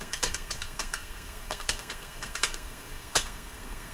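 Keys of a plastic desktop calculator being pressed in an irregular, faint run of clicks as a column of figures is re-added.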